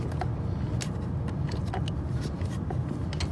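Light, irregular metallic clicks and taps of a socket wrench on a starter-mounting bolt that is being turned by hand, over a steady low hum.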